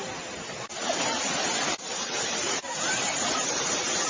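Steady rush of a waterfall, a dense noise of falling and churning water, broken by brief drop-outs at cuts about every second.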